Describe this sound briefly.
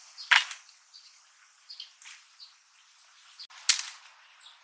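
Pine cones dropped one at a time into a wicker basket.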